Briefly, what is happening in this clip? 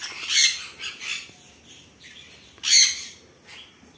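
Conure squawking.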